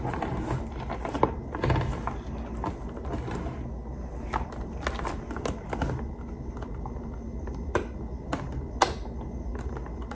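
Irregular small clicks and taps of plastic visor clips and a screw being handled and fitted onto a football helmet's facemask, with a few sharper clicks near the end.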